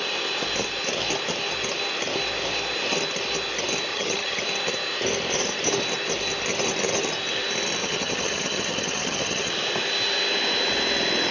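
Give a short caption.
Electric hand mixer running steadily, its beaters whisking eggs in a glass bowl.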